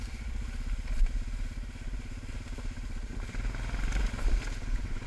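ATV engine running steadily as it rides a leaf-covered trail, with occasional low thumps from the bumpy ground.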